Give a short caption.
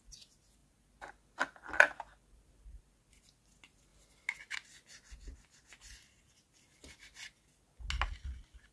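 Small hard-plastic toy kitchen pieces being handled: scattered clicks, taps and scraping rubs of plastic on plastic, with a few soft low thumps.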